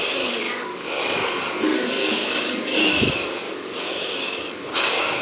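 A woman breathing hard and fast, in and out about once a second.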